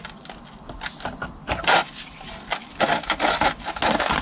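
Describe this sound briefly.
Clicks, knocks and scraping as the front oil seal is worked out of a Ford Transit diesel vacuum pump's housing by hand.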